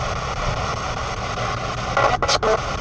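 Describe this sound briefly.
P-SB7 spirit box sweeping the FM/AM radio bands.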